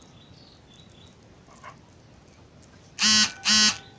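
An animal calling twice in quick succession near the end: two short, loud, pitched calls about half a second apart. Faint high chirping runs underneath.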